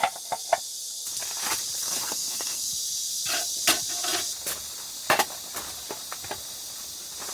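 Short clicks, knocks and rustles of camping gear being handled: a folding board table set up on the ground and a metal mess tin set down on it. Behind them runs a steady high hiss of insects.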